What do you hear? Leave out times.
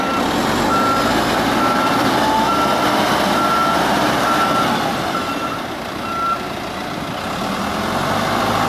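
Volvo BL60B backhoe loader running.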